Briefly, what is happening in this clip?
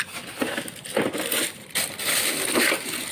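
A small brush scrubbing caked dust out of a canister vacuum cleaner's plastic dust compartment: scraping and rubbing with irregular light knocks and clatter of plastic.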